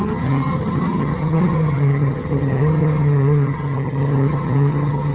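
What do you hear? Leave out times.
Snowmobile engine running under throttle as the sled is ridden, its pitch rising and falling as the throttle is worked.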